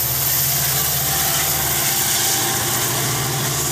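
EMD F59PHI diesel-electric locomotive idling steadily and loudly.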